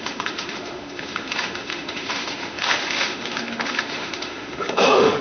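Scattered light clicks and taps on a laptop's keyboard and trackpad over a faint steady hum, with one short, louder noise about four and a half seconds in.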